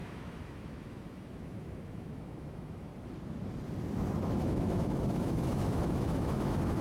太麻里海灘, Taitung County - Sound of the waves
Sound of the waves
Zoom H2n MS+XY